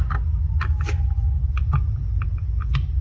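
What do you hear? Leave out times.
Metal screwdriver tip clicking and scraping against a carburetor body while working at a stuck screw: scattered small sharp clicks over a steady low hum.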